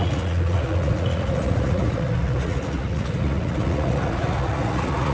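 Small vehicle engine running steadily while riding along a street, with road and wind noise, heard from an open passenger seat, apparently the sidecar of a motorized tricycle.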